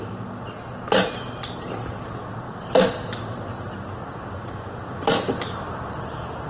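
Three sharp gunshots about two seconds apart, each followed by a fainter crack about half a second later.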